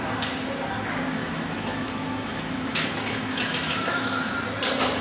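A few sharp clicks and light knocks of parts being handled and fitted on a bicycle handlebar, one about half a second in, one about two and a half seconds in and a quick pair near the end, over a steady low hum.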